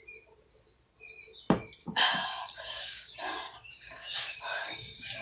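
Close-miked mouth sounds of someone who has just drunk cola: small wet clicks and swallowing, then a sharp knock about one and a half seconds in as a drinking glass is set down on the wooden table, followed by a run of louder, irregular mouth and breathing noises.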